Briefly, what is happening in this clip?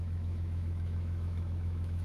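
Fishing boat's engine running steadily: a loud, unchanging low drone. A few faint ticks sound over it.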